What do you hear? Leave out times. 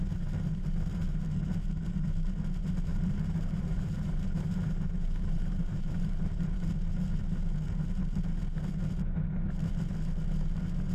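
A vehicle's engine droning steadily, with road noise, while the vehicle drives along.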